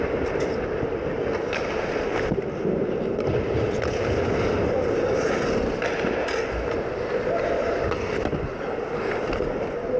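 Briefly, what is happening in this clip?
Ice hockey play: skates scraping and carving on the ice, with sharp clacks of sticks and puck scattered throughout, over a steady droning hum.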